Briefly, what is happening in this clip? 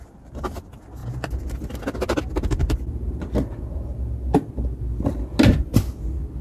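Plastic dashboard trim of a BMW F30 clicking and knocking as it is handled and pressed into place.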